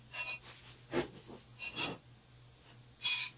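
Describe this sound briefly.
Flour being scooped from a jar and scattered over pie dough on a wooden board, heard as a series of short, scratchy swishes.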